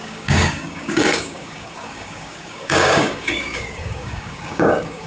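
Large kitchen knife chopping the claws off chicken feet on a wooden cutting board: five sharp knocks of the blade striking the board, unevenly spaced.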